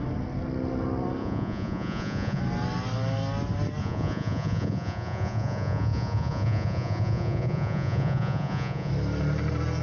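Racing motorcycle engines revving out of sight, several overlapping, their pitch climbing again and again as they accelerate.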